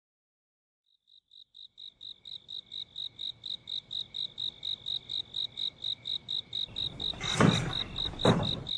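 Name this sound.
cricket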